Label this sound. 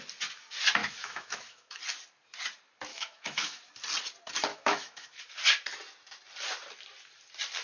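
sheet metal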